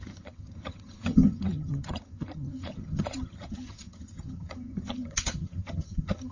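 Irregular knocks of a long wooden pestle pounding in a small container, with a low, wavering animal call in the background, loudest about a second in.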